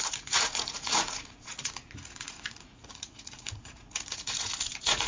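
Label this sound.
foil wrapper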